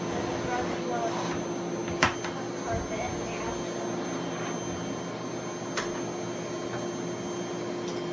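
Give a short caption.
Dirt Devil Easy Elite SD40010 canister vacuum running steadily, its motor giving a constant hum with a whine over the rush of air.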